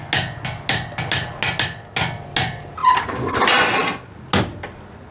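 Torque wrench tightening a lug nut on a wheel: a run of sharp metallic clicks, about three a second, then a longer scraping rattle about two and a half seconds in and one last click.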